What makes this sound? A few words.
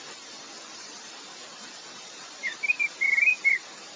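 thrush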